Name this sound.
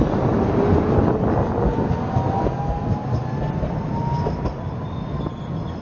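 tram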